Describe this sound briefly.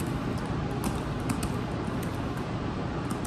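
Typing on a computer keyboard: light, irregular key clicks over a steady low room hum.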